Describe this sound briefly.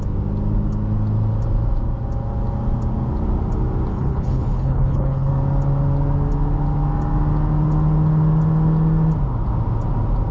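Toyota Fortuner 2.7 naturally aspirated petrol engine and road rumble while driving.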